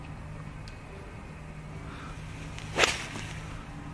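A golfer's 9-iron swishing through and striking the golf ball about three seconds in: one sharp, clean strike, the loudest thing here.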